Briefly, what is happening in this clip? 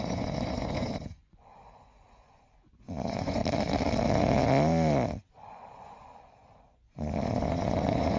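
A sleeping grey cat snoring.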